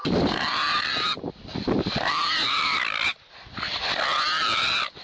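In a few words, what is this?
wild hog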